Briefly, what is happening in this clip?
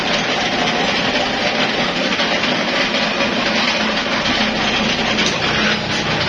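Steady running noise of workshop machinery, with a few light knocks.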